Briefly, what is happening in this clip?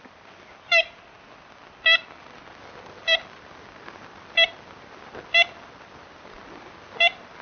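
Ivory-billed woodpecker giving its nasal, tin-horn-like 'kent' calls.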